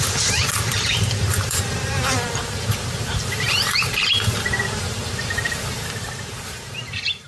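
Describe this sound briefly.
Outdoor wildlife ambience: insects buzzing, with a few short bird chirps and scattered soft clicks.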